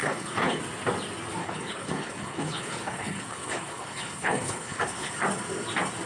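Irregular knocks and scrapes of a wooden coffin being lifted and slid onto the bed of a pickup truck by several men, over a steady hiss.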